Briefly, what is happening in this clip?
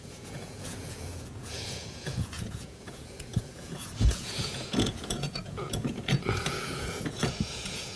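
Hands working at a dishwasher's electrical junction box.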